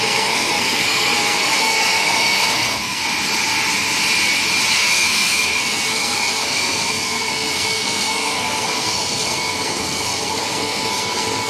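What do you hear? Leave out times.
Ilyushin Il-76T's four Soloviev D-30KP turbofans running at low power as the jet taxis past: a steady high whine over a rushing hiss.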